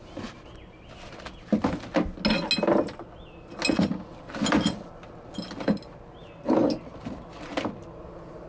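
Things being handled in an open wooden trunk: a string of clinks, knocks and rattles about every second, the loudest about three and a half and four and a half seconds in. A bird chirps faintly a few times in the background.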